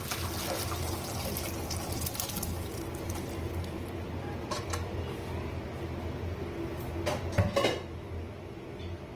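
Boiled beef pieces and their broth poured from a pot into a hot pan of frying onion and ginger-garlic paste: a steady pour and splash of liquid, with a few metal knocks near the end, the loudest about seven and a half seconds in.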